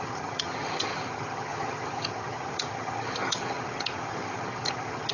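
Small, sharp metallic clicks of a hook pick working the pins of a brass pin-tumbler deadbolt cylinder under tension, about eight at irregular intervals.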